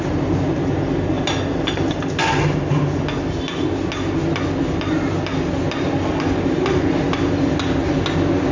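A wooden rolling pin rolling out pizza dough back and forth on a board, a steady rubbing with light regular clicks about twice a second and one louder knock about two seconds in.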